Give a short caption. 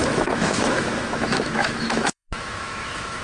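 A Siamese kitten's claws and paws first scratch and rustle at the fringe of a wool rug, in a run of clicks. After a brief dropout, the kitten taps, scratches and thumps softly on a flat cardboard box as it walks over it.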